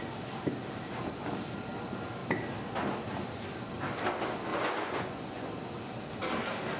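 Scattered sharp knocks and clinks, about half a dozen, from dough being rolled and handled in a wooden dough frame with angle-iron rails on a wooden bench, over a steady background rumble.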